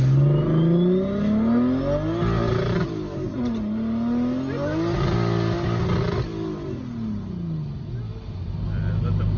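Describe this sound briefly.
A Toyota Hilux pickup's swapped-in 2JZ-GTE turbocharged straight-six accelerating hard. Its pitch climbs and drops repeatedly as it pulls through the gears.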